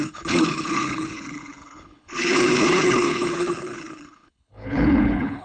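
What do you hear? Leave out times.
A dense low rumble full of clicks and crackles.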